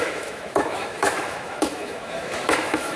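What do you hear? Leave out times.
A heavy knife chopping through large fish steaks and bone onto a wooden chopping block.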